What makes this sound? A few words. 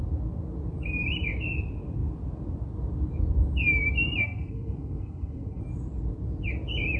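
bird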